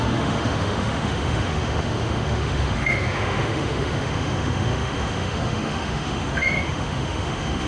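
Greater racket-tailed drongo calling: two short, clear whistled notes about three and a half seconds apart, the second with a quick lower note just before it. Under them runs a steady low rumble.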